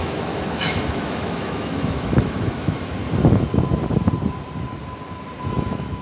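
An electric multiple unit passenger train passing on the near track, its wheels rumbling and clacking over rail joints, with a steady whine. The sound eases off near the end as the last car goes by.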